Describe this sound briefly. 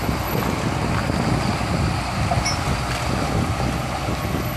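Farm tractor's engine running under load as it tows a car backwards out of a muddy ditch on a strap.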